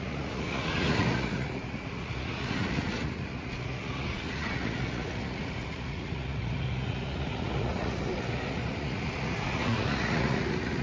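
Cars driving over a sandy dirt track, with steady engine and tyre noise.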